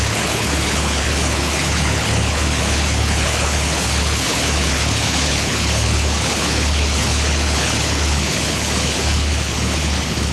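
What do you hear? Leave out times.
Steady rumble and hiss aboard a moving canal tour boat: wind buffeting the microphone over the boat's motor and the water. The deep rumble flickers unevenly.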